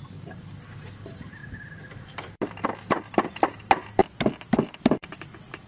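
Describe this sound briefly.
Pestle pounding ingredients in a mortar.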